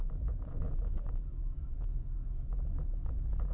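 A car on the move: a steady low rumble of engine and road noise, with frequent small knocks and rattles.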